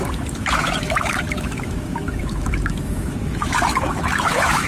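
Hands and forearms sloshing and splashing through shallow muddy water while groping along the bottom for fish, in two bouts, about a second in and again near the end, over a steady low rumble.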